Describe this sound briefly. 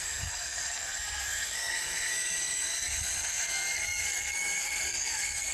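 Small radio-controlled toy helicopter's electric motor and rotors whining in flight, a stack of high tones that waver in pitch.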